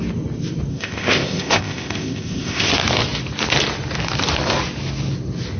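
Rustling and crinkling from silk cotton sarees being handled, with several brief sharp handling noises, the loudest a little over half a second in and around two and a half seconds in.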